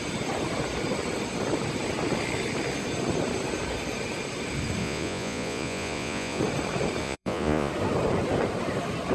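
Steady rushing noise of a burning factory being fought with a fire hose: flames and the hose's water jet. It cuts out for an instant about three-quarters of the way through and comes back rougher and more gusty.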